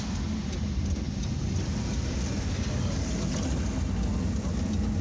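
Motor scooter engine running steadily while riding along a road, with wind rushing over the microphone.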